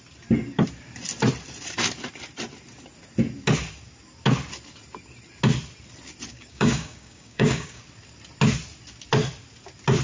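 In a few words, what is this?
axe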